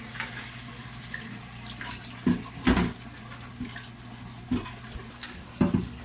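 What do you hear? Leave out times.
Whirlpool Intellicarga top-load washing machine draining before its spin: the drain pump hums steadily as water runs out, with scattered knocks and clicks.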